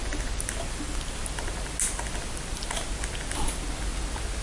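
Pen writing on squared paper: faint scratching and small taps of the pen tip as words are written, with one sharper click about one and a half seconds in.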